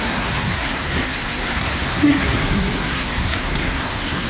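Steady rain falling, with scattered single drops ticking. A brief low tone about two seconds in.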